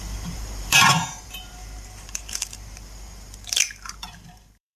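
A hen's egg struck sharply once on the rim of a stainless steel bowl about a second in, with a short metallic ring. Small crackles follow as the shell is pried apart, with a brief cluster of cracks near the end.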